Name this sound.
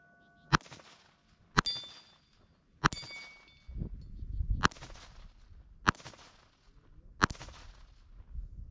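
pistol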